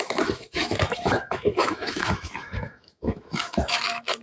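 Cardboard box being slit open with a utility knife and its flaps pulled apart: irregular scraping, tearing and rustling of cardboard, with a short pause about three seconds in.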